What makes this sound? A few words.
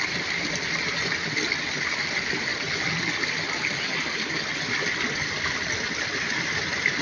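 stream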